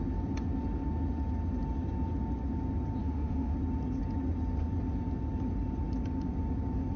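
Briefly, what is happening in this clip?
Airbus A320neo's CFM LEAP-1A engines at takeoff thrust during the takeoff roll, heard from inside the cabin over the wing: a steady high fan whine over a loud low rumble.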